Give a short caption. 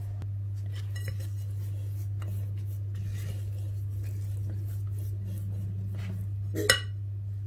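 Silicone spatula stirring and scraping thick chocolate-chip cookie dough around a bowl, with soft irregular scrapes over a steady low hum.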